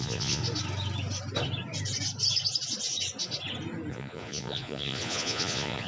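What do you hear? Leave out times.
A crowd of caged zebra finches and budgerigars chirping, many small calls overlapping without pause.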